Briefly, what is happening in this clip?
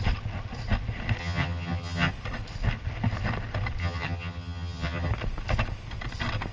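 Wind rumbling on an action camera's microphone, with small clicks and rustles from hands working a fly rod and stripping fly line.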